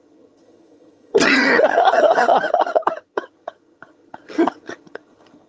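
A loud burst of laughter in quick pulses, lasting about a second and a half over a faint steady hum, then a few scattered clicks and a short breathy sound.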